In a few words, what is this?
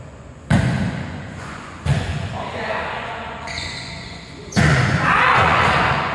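volleyball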